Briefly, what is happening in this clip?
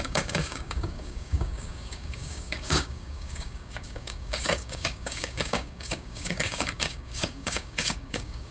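Tarot cards being shuffled by hand: many quick papery clicks come in runs.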